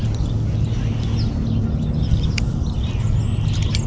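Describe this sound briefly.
A yellow perch being landed and handled on a plastic fishing kayak.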